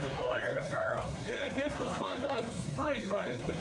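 A person's voice making unintelligible, wordless sounds that rise and fall in pitch.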